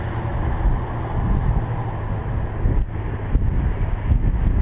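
Wind buffeting the microphone: a heavy, gusting low rumble, with a couple of short knocks about three seconds in.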